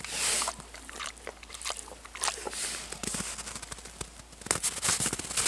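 Wild boar rooting and stepping in snow: irregular crunching and scraping, busier and louder near the end.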